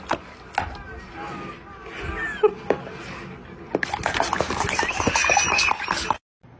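A black Labrador-type dog chewing and crunching on something, with scattered sharp clicks, then a dense run of crunching and scuffling about four seconds in that cuts off suddenly.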